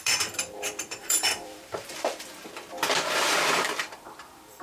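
A plastic blender jar and its lid being handled: a quick run of clinks and knocks, about a second of rustling and scraping around three seconds in, and a sharp click near the end.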